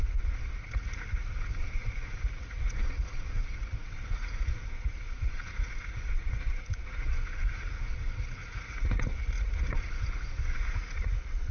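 Mountain bike rolling fast down a dirt trail, heard through a handlebar-mounted camera: a steady low rumble of tyres and frame vibration with wind buffeting the microphone. Two sharp knocks about a second apart near the end as the bike clatters over bumps.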